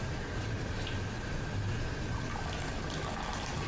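Hot water being poured from a stainless insulated jug into a glass bowl of dissolving jelly, faint, with a few light clicks from handling the jug in the second half.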